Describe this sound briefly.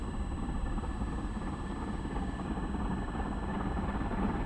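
Three-cylinder DR class 03.10 Pacific steam locomotive 03 1010 approaching at speed with a train.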